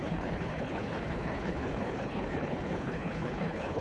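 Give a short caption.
Double-stack container well cars of a CSX intermodal freight train rolling past: a steady rumble of steel wheels on the rails.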